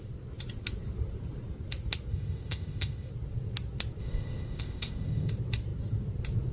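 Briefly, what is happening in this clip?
Sharp clicks from the Klarus E5 pocket flashlight's switch being pressed and released repeatedly, mostly in quick pairs.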